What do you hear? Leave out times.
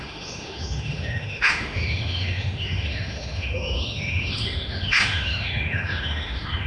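Birds chirping and singing without a break.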